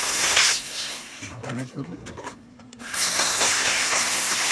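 Handheld fiber laser cutting thin sheet steel: a loud, even hiss of the gas jet and spray of molten metal at the nozzle. It stops less than a second in and resumes after about three seconds, over a steady low hum.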